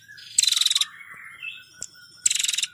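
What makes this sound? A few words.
songbird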